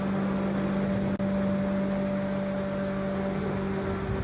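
A steady mechanical hum at one constant low pitch with overtones, over a rushing noise, cutting off suddenly near the end.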